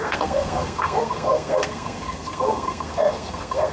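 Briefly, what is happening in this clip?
A chorus of many short animal calls, coming irregularly and overlapping, over a faint steady hum.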